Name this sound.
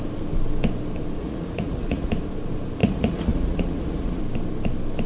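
stylus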